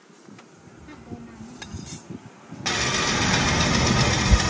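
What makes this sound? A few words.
coffee grinder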